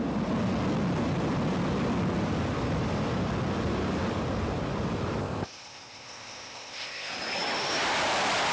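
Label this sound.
jet engine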